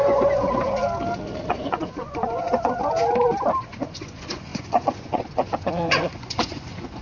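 Chickens clucking and calling, with two drawn-out wavering calls in the first half and then a run of short, sharp clucks.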